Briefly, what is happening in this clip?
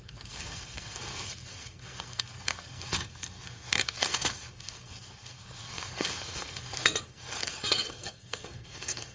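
Bubble wrap crinkling as it is pulled off a metal dragonfly wind chime, with the chime's metal pieces clinking and jangling as it is handled.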